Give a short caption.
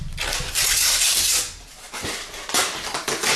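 A cardboard trading-card box is opened by hand and its card packs are pulled out and set down on a rubber mat. There are scattered taps, bumps and rustling.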